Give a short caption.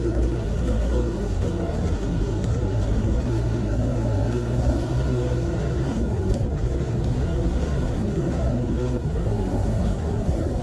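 Off-road vehicle engine running at a fairly steady speed while riding a trail, with wind and trail noise over it.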